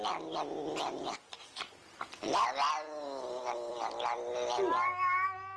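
Cat yowling: long, drawn-out wails that swoop up and down in pitch, with a short lull about one and a half seconds in.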